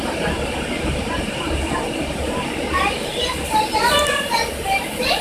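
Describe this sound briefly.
Inside a city transit bus on the move.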